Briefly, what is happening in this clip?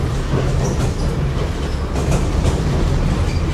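Running sound heard inside the Kambara Railway's Moha 31 electric railcar: a steady low rumble of wheels and motors, with scattered faint clicks.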